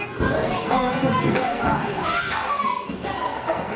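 Young children in a crowd shouting and calling out over one another, echoing in a large hall, with a thud about half a second in.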